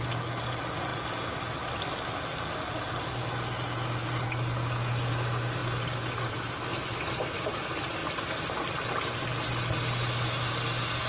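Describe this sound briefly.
Bánh tiêu dough deep-frying in hot oil.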